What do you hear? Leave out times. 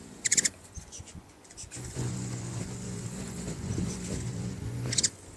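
Hummingbird at a nectar feeder: a few quick high chirps.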